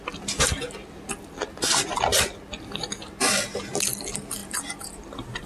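Scattered short clicks and brief rustles of close-miked eating: chewing, and a paper napkin wiped across the mouth.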